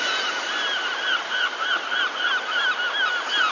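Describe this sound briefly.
A flock of birds calling, many rapid overlapping calls in two bouts.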